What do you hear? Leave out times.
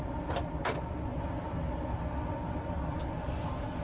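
Thumb-turn lock on a train sleeper-compartment door clicking.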